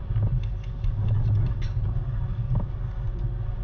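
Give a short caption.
A low steady rumble on a body-worn camera's microphone.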